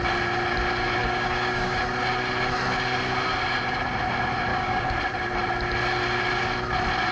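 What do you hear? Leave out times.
Motorcycle engine running steadily at road speed, its pitch drifting and shifting a few times as the speed changes.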